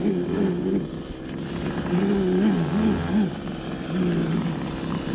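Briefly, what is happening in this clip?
Small gasoline engine of a go-kart running and revving up and down, its pitch wavering.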